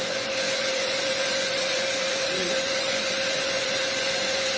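Electric paint sprayer's blower motor running steadily with a constant whine, blowing air through a hose to a gravity-cup spray gun.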